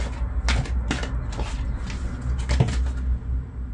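Tarot cards shuffled by hand: a quick, irregular run of soft card slaps and slides that thins out near the end.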